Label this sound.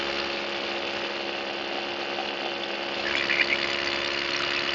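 paramotor engine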